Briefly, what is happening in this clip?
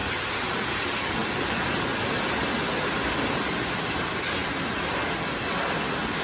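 High-pressure water jets from a Liquid Force touchless car wash gantry spraying down a car: a loud, steady rush of spray that holds at one level.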